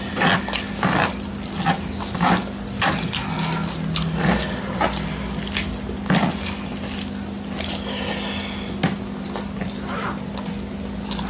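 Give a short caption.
Close-up eating sounds of two people eating rice and curry by hand.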